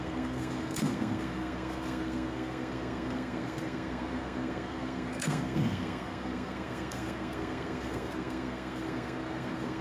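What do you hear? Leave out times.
Steady machine hum in a small room.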